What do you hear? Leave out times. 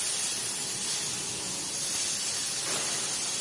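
Gantry CNC cutting machine's torch cutting through steel plate: a loud, steady hiss.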